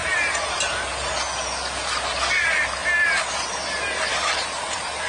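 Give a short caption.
Kitchen knife cutting grooves into a peeled pineapple to take out the eyes: short crisp cuts and scrapes through the fruit flesh. Birds call in the background.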